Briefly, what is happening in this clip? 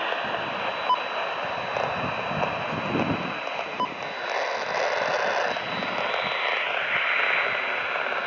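Railroad scanner radio with its channel open, giving a steady rushing static with a thin, steady high whistle.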